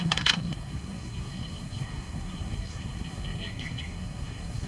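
Outdoor field ambience: a steady low rumble with small birds chirping in short repeated bursts through the second half. A couple of sharp clinks of a utensil on a plate come right at the start.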